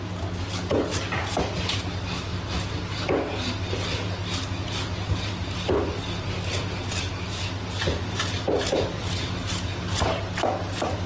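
Whole Indian salmon being scaled by hand with a flat scraping tool on a wooden board: scraping strokes over the skin, with irregular sharp knocks as the tool strikes the fish and board, over a steady low hum.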